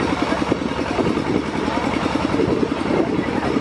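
Tractor engine running steadily with a rapid, even chugging beat as it pulls a passenger trailer along a dirt road.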